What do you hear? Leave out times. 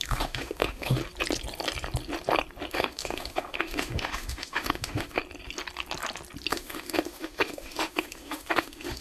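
Close-miked eating sounds: a person chewing and crunching, with a dense run of short clicks and crackles from the mouth, while eating Korean black-bean instant noodles and fried chicken.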